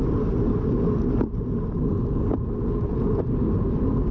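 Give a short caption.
Steady low rumble of wind and road noise on a moving microphone, with a faint steady tone above it.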